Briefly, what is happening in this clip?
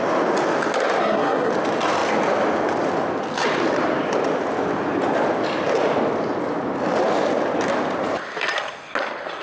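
Skateboard wheels rolling on rough concrete, a steady gritty rumble with a few louder bumps.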